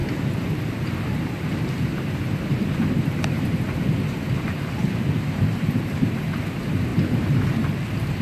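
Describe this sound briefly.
Rain falling steadily.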